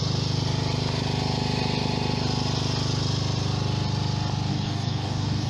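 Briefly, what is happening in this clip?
Bosch 4 kW generator's single-cylinder 11 hp Briggs & Stratton four-stroke engine running at a steady speed inside its sound-insulated hood, an even low drone heard up close.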